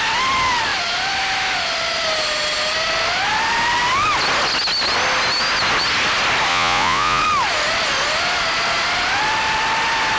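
FPV quadcopter's brushless motors and propellers whining, heard from the camera on the quad itself, the pitch sliding up and down with the throttle through flips and rolls. About four and a half seconds in the whine drops out briefly as the throttle is chopped, then picks up again.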